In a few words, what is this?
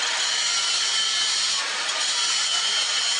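angle grinder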